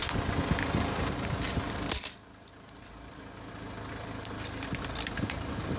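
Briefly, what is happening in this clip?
A car tyre rolling over and crushing plastic toy vehicles.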